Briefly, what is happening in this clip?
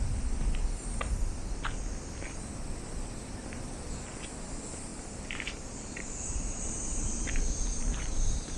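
Insects chirping in a steady high chorus, with scattered light clicks and a low rumble underneath.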